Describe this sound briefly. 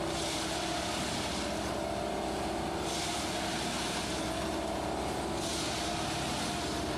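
Railway ballast-tamping machine working.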